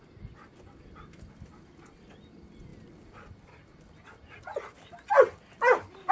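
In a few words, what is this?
dog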